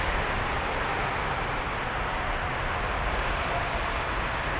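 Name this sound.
jet engine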